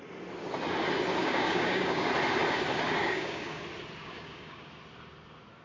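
V/Line VLocity diesel railcar passing at speed: a rushing train noise swells about a second in, holds for a few seconds, then fades away.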